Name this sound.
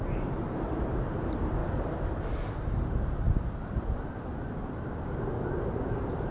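highway traffic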